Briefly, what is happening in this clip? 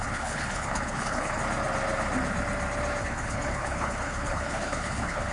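MB Trac 900 Turbo tractor's turbo diesel engine running steadily with a steady whine, while a wooden tipping trailer of sugar beets is raised.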